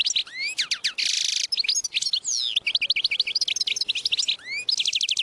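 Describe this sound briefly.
European goldfinch singing: two long bouts of fast, high twittering and trills.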